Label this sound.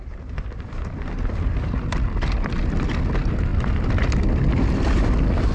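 mountain bike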